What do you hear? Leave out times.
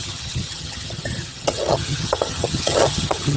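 Ground masala frying in hot oil in a steel pan, sizzling steadily, while a steel spatula stirs it with frequent irregular scrapes and clicks against the pan.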